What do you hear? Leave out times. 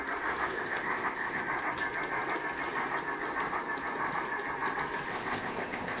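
OO gauge model trains running on the track.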